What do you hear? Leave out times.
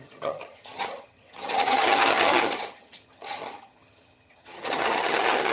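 Electric domestic sewing machine stitching in short bursts.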